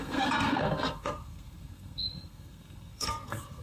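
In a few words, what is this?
spoon and pan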